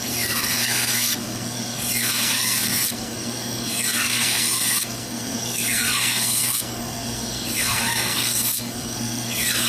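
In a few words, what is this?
nail drill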